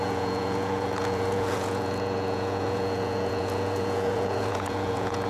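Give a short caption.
Bissell Purple Helix vacuum running on its hose with the dusting brush tool, a steady motor hum with a high whine.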